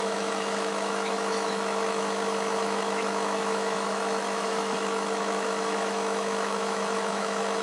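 Aquarium pump or filter running, a steady hum with an even hiss beneath it.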